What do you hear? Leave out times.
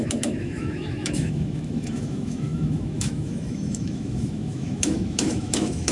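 Quick light taps of hand work on a truck's front spindle parts.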